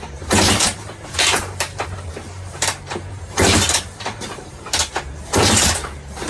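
A 1990 Suzuki RM250 two-stroke single being kick-started: about five hard kicks of the kick-start lever a second or two apart, each a short thump and whoosh as the engine turns over. The engine does not catch.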